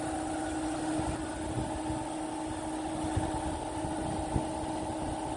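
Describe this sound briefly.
Speedaire 3 hp single-stage, splash-lubricated electric air compressor running with a steady hum and a low pulsing from the pump.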